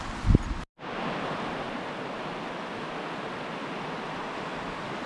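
Wind rumbling on the microphone with a thump, then after a sudden cut the steady rush of river water flowing.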